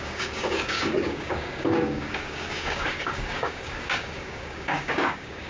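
Household clatter from tidying: a series of knocks and bumps as items are handled and set down, with a sharp knock about two seconds in and two more close together near the end.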